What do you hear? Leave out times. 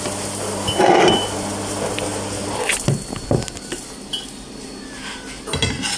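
Kitchen utensils and a frying pan clattering.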